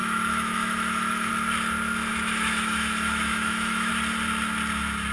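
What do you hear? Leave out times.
ATV engine running under way.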